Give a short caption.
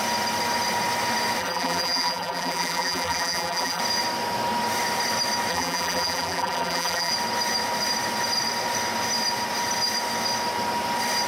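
Monarch 10EE lathe running and machining a cast-iron chuck backing plate, with a steady high whine.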